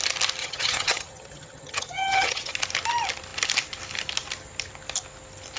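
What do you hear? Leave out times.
Plastic foil snack packet crinkling in bursts as it is handled and dipped into.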